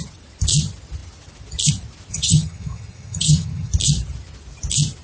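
Key-press clicks from typing a password on a tablet's on-screen touch keyboard: about nine short, sharp clicks at an uneven pace, one per character.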